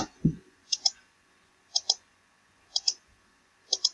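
Computer mouse button clicked four times, about once a second, each click a short press-and-release pair, while the giveaway rounds are advanced one by one.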